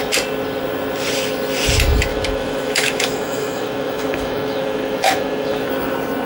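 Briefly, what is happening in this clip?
A few separate sharp clicks and a short low thump from a 5.25-inch floppy disk drive held by hand during a boot attempt that ends in another disk boot failure, over a steady electrical hum.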